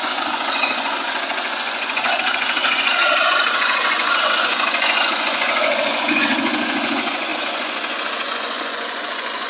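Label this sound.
power tiller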